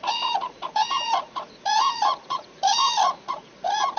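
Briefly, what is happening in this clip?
A pair of common cranes giving their unison call: a run of loud, ringing, trumpet-like calls in two interleaved voices at different pitches.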